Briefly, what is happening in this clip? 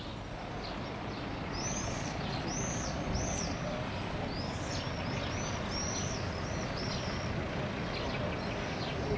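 Steady outdoor rumble, like wind on the microphone, with birds chirping over it.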